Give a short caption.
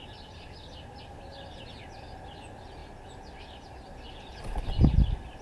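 Eurasian collared doves at a wooden feeder.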